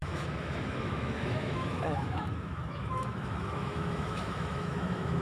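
Half a second of silence, then steady road traffic noise from the street outside, with a brief spoken interjection about one and a half seconds in.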